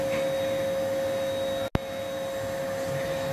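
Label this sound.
electrical hum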